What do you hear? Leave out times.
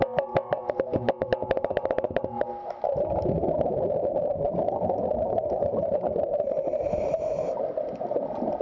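Underwater gurgling and hiss from a scuba diver's exhaled bubbles, heard through the water.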